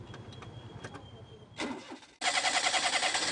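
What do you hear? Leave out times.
Perodua Kancil 850's three-cylinder carburetted engine being started from cold with its faulty automatic choke flap held shut by hand.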